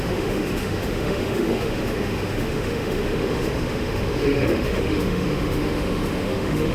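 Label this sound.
background noise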